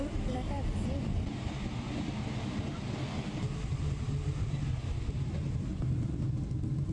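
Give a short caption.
Jet airliner's engines at takeoff power, heard from inside the cabin: a loud, steady deep roar through the takeoff roll and climb-out.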